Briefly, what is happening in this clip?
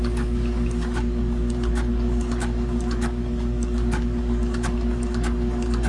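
Industrial sewing machine stitching through thick layered strips of leather: a steady motor hum with quick, uneven clicking from the needle and feed.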